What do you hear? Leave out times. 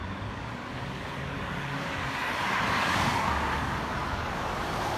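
Road traffic on a city street: a steady hum of cars, swelling as vehicles pass by.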